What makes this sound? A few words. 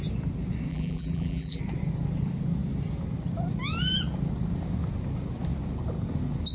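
monkey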